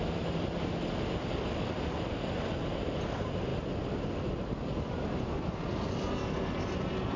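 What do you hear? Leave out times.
Mazda RX-7 FD's twin-turbo rotary engine running at speed on track, mixed with heavy wind and road noise.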